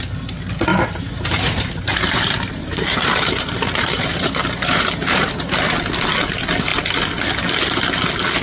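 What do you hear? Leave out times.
Plastic bag of fresh spinach crinkling and rustling as it is handled and the leaves are tipped into a skillet.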